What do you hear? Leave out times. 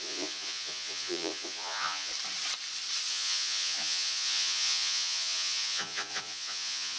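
Tofu, black bean and vegetable filling frying in a hot non-stick pan with a steady sizzle, while a wooden spatula stirs through it, scraping and tapping against the pan.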